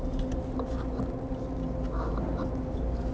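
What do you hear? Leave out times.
Steady low machine hum, with a few short, light clicks and handling noise as the motor's cable connectors are pulled apart by hand.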